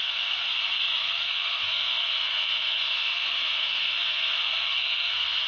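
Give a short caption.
Toy walkie-talkie's speaker giving a steady, even hiss: the open noise of its one-transistor superregenerative receiver with no signal coming in.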